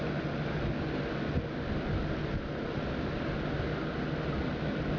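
Steady background room noise: a low mechanical hum with a hiss, unchanging throughout.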